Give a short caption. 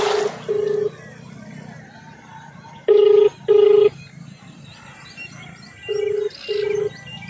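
A telephone ring tone repeating.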